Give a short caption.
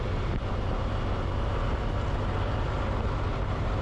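A motorbike cruising at a steady speed: an even engine hum under road and wind noise, with wind buffeting the microphone.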